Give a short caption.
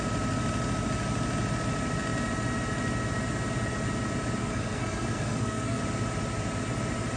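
Helicopter in flight heard from inside the cabin: a loud, steady drone of engine and rotor with a constant high whine over it.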